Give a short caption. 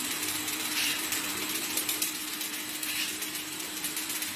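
Air bubble film making machine running, winding bubble wrap onto a roll: a steady mechanical noise with one constant hum.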